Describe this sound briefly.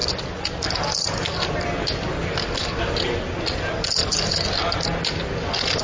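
Indistinct chatter of many voices in a large room, with frequent sharp clicks scattered through it at irregular intervals.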